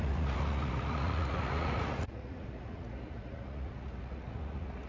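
A golf cart driving past with a low rumble and a broad hiss for about two seconds. The sound then cuts to a quieter, steady outdoor hum.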